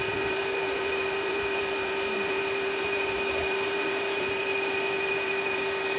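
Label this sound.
motor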